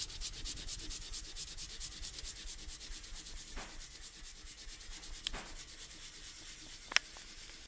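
Red crayon scribbled hard back and forth across sketchbook paper in rapid, steady strokes, several a second, with a few sharp clicks, the loudest near the end; the scratching cuts off abruptly just before the end.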